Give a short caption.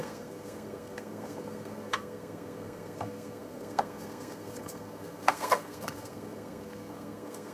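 Scattered light clicks and taps as a plastic moped body part is handled and pushed into place.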